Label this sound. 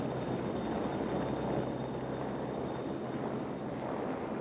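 helicopter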